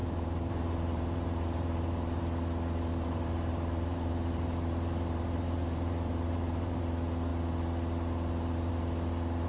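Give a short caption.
Cessna 150's four-cylinder Continental O-200 engine and propeller droning steadily in flight, holding an even pitch and level.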